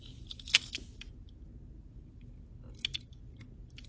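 Two diecast Matchbox Cadillac Escalade toy cars handled in the fingers: a few sharp clicks and taps as the small metal bodies and plastic wheels knock together. The loudest click comes about three quarters of a second in, with a quick cluster of smaller ones about three seconds in.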